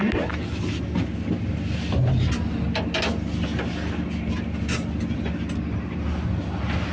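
Stationary diesel train idling with a steady low hum, with scattered light knocks and a louder dull thump about two seconds in.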